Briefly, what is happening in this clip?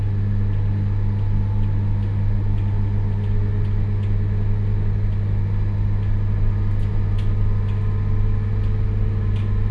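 JR Hokkaido 721 series EMU motor car (MoHa 721) under power, heard from inside the passenger cabin. A loud, steady low hum dominates: the 50 Hz AC booming typical of this thyristor phase-controlled train, which the uploader suspects is transformer hum. It sits over running rumble.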